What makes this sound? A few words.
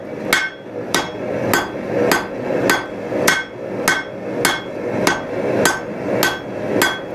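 hammer on anvil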